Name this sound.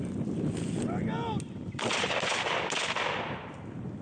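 shotgun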